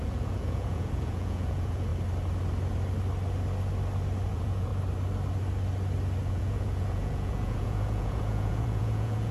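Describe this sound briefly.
Cessna 150's Continental O-200 four-cylinder engine and propeller droning steadily, heard inside the cabin with airflow noise, on final approach.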